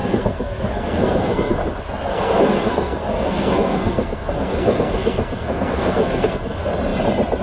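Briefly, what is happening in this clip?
An EP20 electric locomotive approaches and passes.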